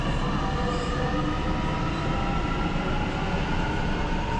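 Xi'an Metro train running: a steady rumble of wheels on track with a faint steady whine above it.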